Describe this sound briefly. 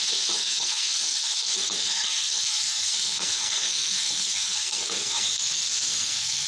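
Chicken pieces sizzling steadily as they fry in hot oil over medium heat, with scattered small pops and crackles.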